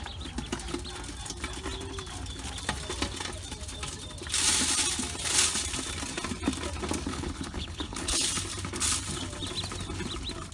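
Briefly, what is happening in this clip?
Ducklings peeping and pattering about in an aluminium bowl as they peck at grain.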